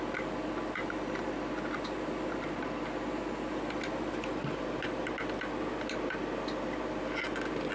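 Small screws being driven into a 3D-printed plastic camera case with a precision screwdriver: scattered light clicks and ticks of the driver and the plastic being handled, with a soft knock near the end.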